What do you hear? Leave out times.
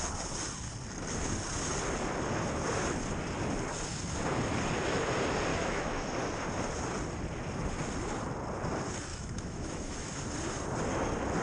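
Rushing wind buffeting the camera microphone of a skier going fast downhill, mixed with skis scraping over hard, tracked snow.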